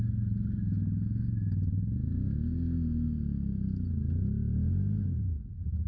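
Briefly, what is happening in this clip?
ATV engine revving as the quad drives through mud and over a log.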